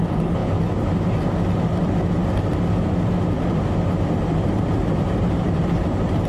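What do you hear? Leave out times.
Cabin noise inside an Airbus A321-200 taxiing, its IAE V2500 turbofans at low taxi power: a loud, steady rumble with a low hum and a faint high steady tone.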